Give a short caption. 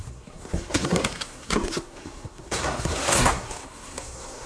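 White foam packing inserts being pulled out of a large cardboard box: a string of irregular knocks, scrapes and rustles of foam and cardboard.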